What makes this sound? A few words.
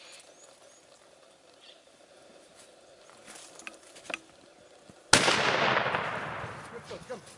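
rifle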